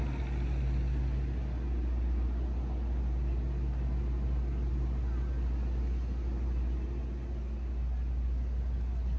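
Steady low hum of an idling engine close by, over the noise of street traffic.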